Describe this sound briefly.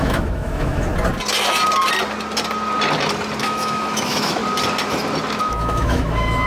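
Hitachi excavator's diesel engine running, heard from inside its cab.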